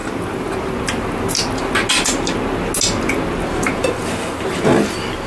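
Close-miked eating sounds from people eating soft starch and fish pepper soup with their hands: chewing and lip smacks, with about half a dozen short sharp clicks scattered through and a brief hum near the end.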